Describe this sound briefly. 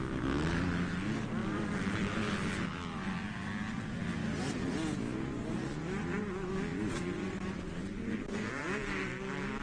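Several motocross bikes racing past, their engines revving up and down and overlapping as the riders accelerate and shift.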